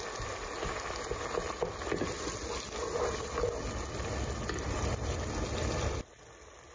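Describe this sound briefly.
Onion-tomato masala sizzling in a pot just after water is added, stirred with a wooden spoon.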